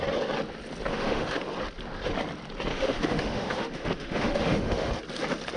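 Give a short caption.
Mountain bike rolling over a bumpy dirt singletrack, its tyres on the ground and the bike rattling and knocking over bumps, with wind buffeting the camera microphone.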